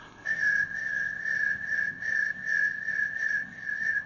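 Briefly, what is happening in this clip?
Snakehead-fish lure whistling: four long, high whistled notes over a faint steady trickle of water. The first note warbles. The third and fourth notes end with a quick downward slide.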